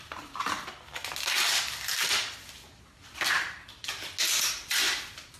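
Stiff plastic and cardboard retail packaging crinkling and crackling as a new hacksaw is worked out of it. Three short, sharp snaps come in the second half.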